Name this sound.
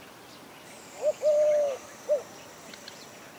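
bird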